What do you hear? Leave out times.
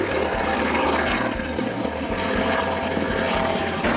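Helicopter flying low overhead.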